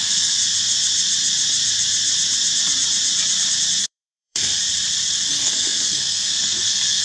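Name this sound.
insects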